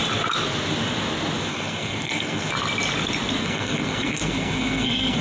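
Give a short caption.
Cold water being poured into glass tumblers over ground mint and lemon juice: a steady trickling splash of liquid, with a few clicks scattered through.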